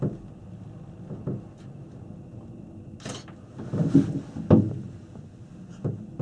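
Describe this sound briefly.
Interior of a Panoramic Mont Blanc gondola cabin in motion: irregular knocks and creaks from the cabin bucking on the rope over a low steady hum.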